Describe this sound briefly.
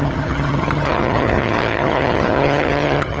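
Helicopter flying overhead.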